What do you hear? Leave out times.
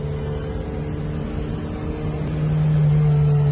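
Lotus Elise's mid-mounted four-cylinder engine heard from inside the car on an autocross run, revs climbing as it accelerates and dropping as it slows through the cones, again and again.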